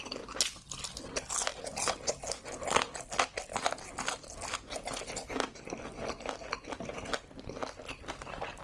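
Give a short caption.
Close-miked eating.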